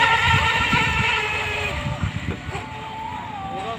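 Steady high-pitched whine of a radio-controlled speedboat's electric motor running on the water, dying away over the first couple of seconds as the boat moves off.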